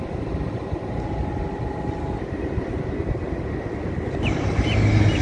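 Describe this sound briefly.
Street traffic with a Dubai Tram running along the road.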